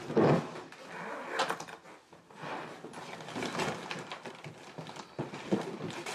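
Luggage being handled and unpacked indoors: irregular bumps, knocks and clicks with rustling of the contents, and one loud bump a little under half a second in.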